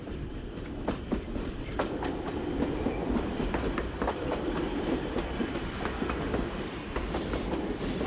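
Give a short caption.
Steam-hauled train of Nevada Northern locomotive No. 81 drawing closer: a low rumble with wheels clicking over the rail joints, growing steadily louder as it nears and passes close.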